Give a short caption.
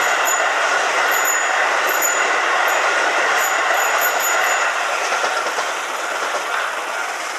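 Keio Line electric commuter train passing over a level crossing.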